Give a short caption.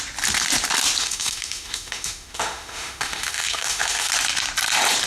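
Wrapper of a Score football trading card pack crinkling and tearing as it is ripped open by hand, in irregular bursts of crackle.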